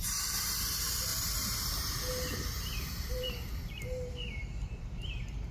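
Water hissing through the camper's outdoor shower faucet as the valve is opened and the temperature adjusted; it starts abruptly and fades away over about four seconds. Birds chirp faintly in the background.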